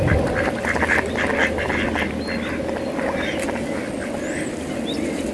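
Mallard ducks quacking: a quick run of short calls in the first half, over a low steady rumble.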